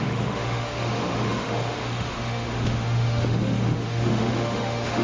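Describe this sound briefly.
Steady low hum of running brewhouse machinery.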